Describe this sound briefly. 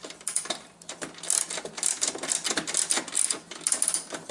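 Scattered light clicks and taps.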